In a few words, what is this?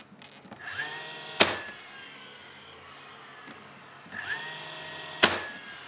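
nail gun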